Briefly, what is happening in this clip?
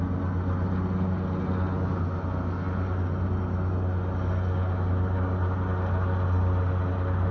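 Helicopter hovering at a high-rise rooftop on a lift line, its rotor and engine a steady low drone heard through window glass.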